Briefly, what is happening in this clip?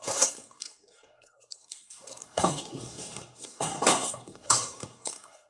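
Mukbang eating sounds close to the microphone: a person eating rice and curry by hand, with wet smacking, chewing and sucking on the fingers, and fingers scraping food together on a metal plate. Irregular clicks and wet smacks.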